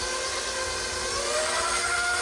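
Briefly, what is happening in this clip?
Tilt-head stand mixer switched on after a few light knocks, its motor running steadily as the beater works flour into creamed butter in a steel bowl.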